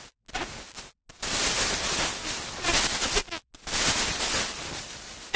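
Gymnasium crowd cheering loudly after a made three-pointer, broken by three brief dropouts in the audio.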